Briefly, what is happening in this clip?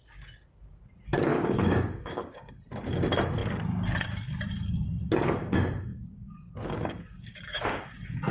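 Stainless steel lezims being handled and piled together, the steel washers on their chains jingling and clinking in repeated bursts.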